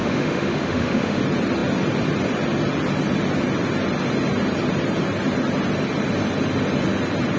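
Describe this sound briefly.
Gravure printing press running at production speed: a loud, steady machine noise with a low hum.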